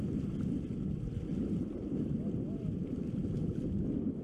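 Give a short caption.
Steady low rumble of wind buffeting the microphone on an open boat, with choppy water washing against the hull.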